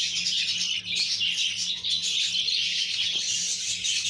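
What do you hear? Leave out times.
Budgerigars chirping and chattering continuously, many high chirps overlapping with no break. A faint steady low hum runs underneath.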